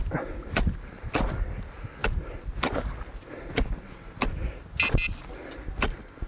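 An ice chisel being driven into ice and slush in a fishing hole: about one and a half sharp knocks a second, with a short high-pitched ring about five seconds in.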